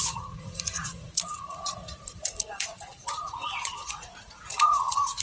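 Water spinach stems snapped and torn by hand, a scatter of sharp, irregular snaps at uneven intervals.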